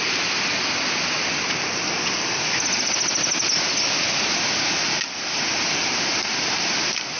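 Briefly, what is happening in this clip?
Steady rush of water flowing in a shallow stream.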